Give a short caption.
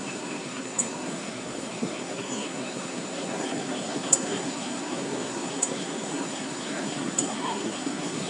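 Steady rush of flowing river water.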